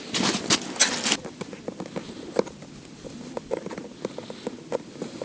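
A few loud crunching scrapes in the first second or so, then light, irregular clicks and taps as a small plastic bloodworm box is handled.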